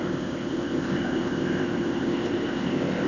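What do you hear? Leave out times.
Low rumble of a passing vehicle with a faint whine that slowly falls in pitch.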